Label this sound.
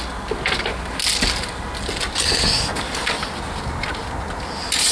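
spray can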